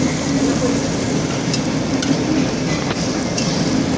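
Meat sizzling steadily on a tabletop Korean barbecue grill plate, with a few faint clicks of metal tongs against the grill.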